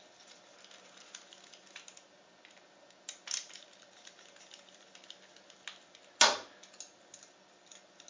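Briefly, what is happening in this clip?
Small metallic clicks and scrapes of a screwdriver working the knob off a capillary thermostat switch, scattered and irregular.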